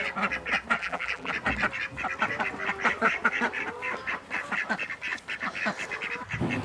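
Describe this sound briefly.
Ducks quacking: a dense run of many short, overlapping calls.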